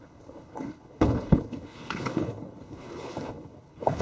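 A plastic cooler is set down with a thump on a vehicle's carpeted cargo floor about a second in, then scraped and shoved into place. A few lighter knocks follow near the end.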